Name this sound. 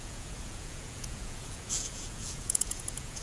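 scope controls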